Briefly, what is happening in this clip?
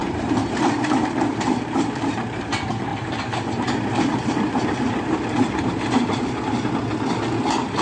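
Tractor diesel engine running and driving a rear-mounted PTO auger post hole digger as it bores into dry soil. The engine noise is steady, with frequent rattling clicks and knocks throughout.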